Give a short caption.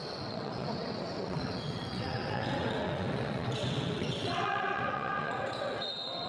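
Basketball bouncing on a hardwood gym floor during play, with players' voices echoing in the large hall.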